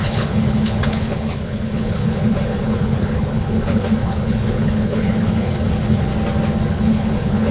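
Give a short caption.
Shrimp and vegetables sizzling in a sauté pan over a gas burner, with metal tongs clicking against the pan as the food is tossed, over a steady low hum.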